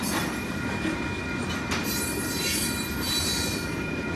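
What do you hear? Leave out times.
Union Pacific freight train's cars rolling past close by: a steady rumble with wheel clicks and a continuous high wheel squeal.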